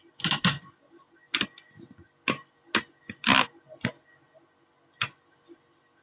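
Handling noise on the phone that is recording: about eight irregular, sharp taps and knocks from fingers on the handset.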